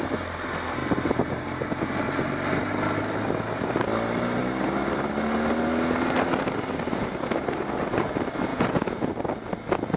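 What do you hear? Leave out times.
Motorcycle engine running under way, with wind buffeting the microphone.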